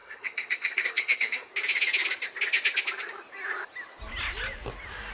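A rapid trilling animal call, about eleven pulses a second, in two runs with a short break between. About three and a half seconds in it stops and a low rumble comes in with other scattered calls.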